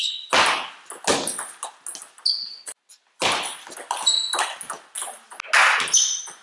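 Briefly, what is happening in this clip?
Table tennis ball knocking off bats and table in a rally, each hit ringing in a large hall, with short high squeaks of shoes on the hall floor.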